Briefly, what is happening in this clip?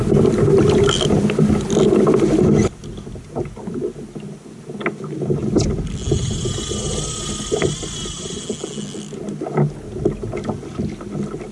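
Water lapping and splashing against a plastic fishing kayak's hull on open ocean.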